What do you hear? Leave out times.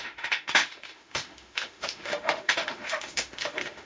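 Protective tape and plastic packaging being pulled off a new inkjet printer by hand: an irregular run of clicks, taps and crinkly rustles from the plastic casing and packing material.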